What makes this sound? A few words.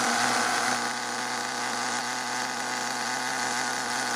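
nitro engine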